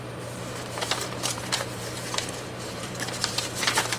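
Paper crinkling and tearing as a manila envelope's flap is ripped open by hand, in sharp crackles that come thicker from about a second in. A steady low hum runs underneath.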